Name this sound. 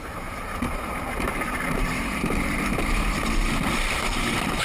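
alpine slide sled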